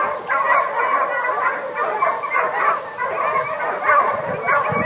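Several dogs barking and yelping at once, a continuous overlapping din with no let-up.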